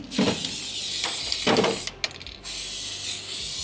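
Aerosol can of developer spraying with a steady hiss, breaking off briefly about two seconds in and then spraying again. Two short knocks come about half a second in and again a little later. The developer is being sprayed over the bleed valve joint for a leak check.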